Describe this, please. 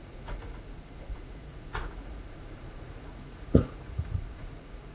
putting some solid objects on the table
wooden, objects, blocks, table, solid